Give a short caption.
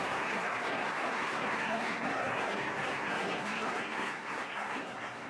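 Audience applauding.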